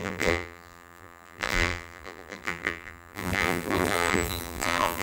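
A Cuckoo rice cooker being loaded and shut: hard plastic-and-metal knocks as the inner pot goes in and the lid comes down, then a quick run of clicks and thunks as the lid's top handle is worked. There are two single knocks in the first two seconds and a busier cluster in the second half.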